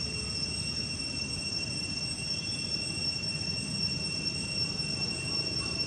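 Steady high-pitched insect drone holding one pitch without a break, over a low rumble.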